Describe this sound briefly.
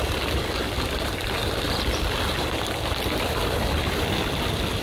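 Bicycle tyres rolling on a gravel towpath: a steady gritty rolling noise with scattered small clicks from loose stones. A low wind rumble on the microphone runs underneath.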